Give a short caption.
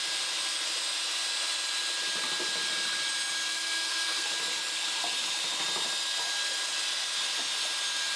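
Electric drill running at a steady speed, spinning a stainless steel Cyklone paddle mixer in a tin of water-based paint that had separated completely, stirring it back to usable paint.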